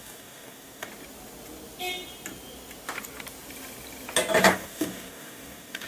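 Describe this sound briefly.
Soldering iron and metal tweezers being worked and handled at a motherboard: faint ticks and clicks.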